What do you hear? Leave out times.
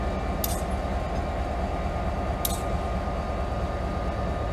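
EMD GP50 diesel-electric locomotive's 16-cylinder prime mover running with a steady low rumble as the locomotive moves slowly along the track, with scattered sharp metallic clicks.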